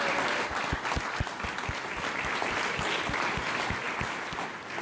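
A small audience applauding, with a string of short, dull low thumps running through the clapping.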